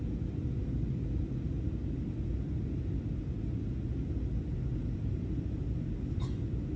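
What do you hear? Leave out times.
Jet airliner cabin noise in flight: a steady low rumble of engines and airflow.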